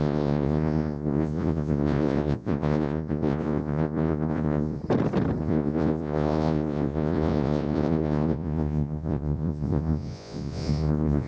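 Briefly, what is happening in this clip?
Strong wind blowing across the camera microphone: a loud, gusty buffeting that rises and falls.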